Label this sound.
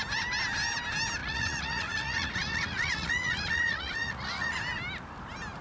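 gull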